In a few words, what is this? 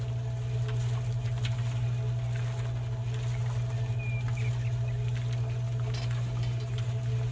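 electric motor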